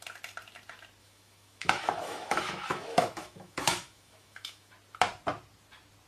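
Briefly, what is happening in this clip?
Metal ladle stirring thick lentil soup in a stainless steel pot.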